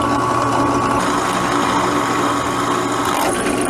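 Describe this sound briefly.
Belt-driven drill press running at about 1,500 RPM with a steady motor hum and whine as a 1/8-inch bit drills into steel bar.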